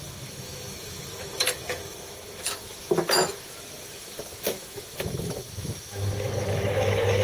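A few sharp clicks from the lathe's switch box, the loudest about three seconds in, then the small benchtop lathe's motor starts about five and a half seconds in and runs with a steady hum. It spins a faceplate carrying an off-centre aluminium lever that has no counterbalance on it yet.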